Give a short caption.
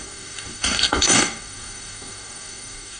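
A carving fork and knife set down on a plastic cutting board.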